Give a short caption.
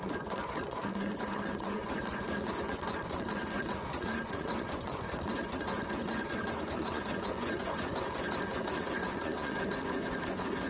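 Steam traction engine on the move, heard from the footplate: a steady, rapid mechanical clatter of motion and gearing with constant tones running through it.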